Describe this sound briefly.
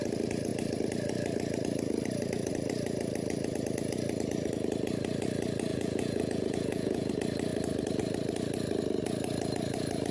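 Stihl 070 two-stroke chainsaw engine running at a steady idle.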